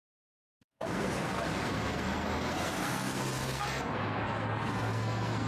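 Silence, then about half a second in, city street ambience cuts in suddenly: steady traffic noise with a low engine hum and people's voices.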